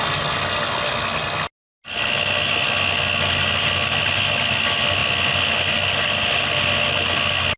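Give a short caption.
A homemade 12 V propeller pump driven by a 775 DC motor running steadily, with water gushing out of its plastic outlet pipe; the maker calls it very smooth.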